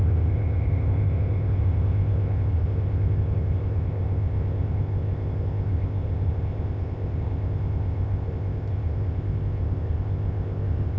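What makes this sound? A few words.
motor hum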